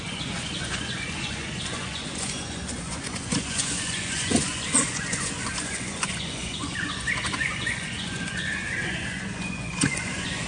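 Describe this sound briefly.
Outdoor ambience.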